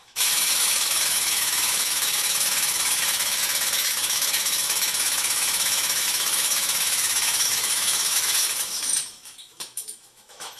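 Pneumatic impact wrench hammering on a rusted front axle nut for about nine seconds to break it loose, then stopping, followed by a few light metal clinks.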